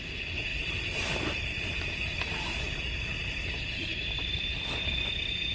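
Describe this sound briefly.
Night insects in tropical forest chirring in a steady high-pitched drone.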